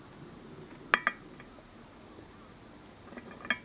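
Small metal parts clinking: a brass compression union and a flattened copper washer knocking together in the hand, a sharp ringing double clink about a second in and a few lighter ticks near the end, over a faint steady hiss.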